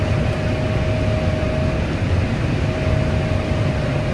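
Steady low electric hum of a running milling machine motor, with a faint high whine that drops out for about a second midway.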